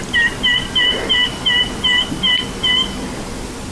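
A bird calling, a series of eight short, evenly repeated notes at about three a second, faint.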